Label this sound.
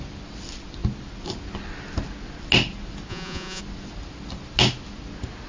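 placer tool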